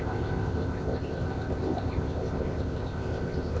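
Aquarium filtration running in a fish room: steady water splashing and bubbling over a steady low hum.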